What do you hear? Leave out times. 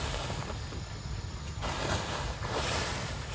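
Wind buffeting the microphone outdoors: a low rumble throughout with rushing gusts that swell and fade.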